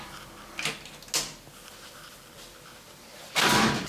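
Two small sharp clicks about half a second in, as the circuit breaker on the electrical panel is switched back on, then near the end the panel cupboard door is swung shut: a brief sweep and a knock as it closes.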